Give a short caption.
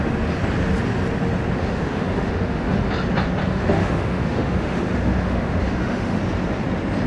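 Heavy excavator's diesel engine and hydraulics running under load while it dumps crushed concrete demolition debris into a semi truck's steel tipper body, the rubble clattering and knocking.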